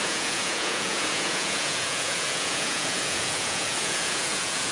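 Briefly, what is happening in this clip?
High-pressure washer lance spraying a jet of water against the rear wall of a motorhome: a steady, loud hiss of spray.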